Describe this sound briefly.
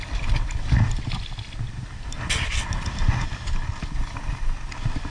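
Spinning reel being cranked.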